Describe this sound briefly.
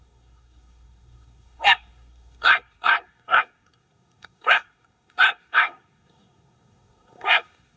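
Yorkshire terrier puppy barking in short, high-pitched yaps that come in quick runs of two to four with pauses between, about twenty in all.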